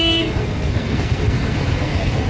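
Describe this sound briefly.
Street traffic running steadily.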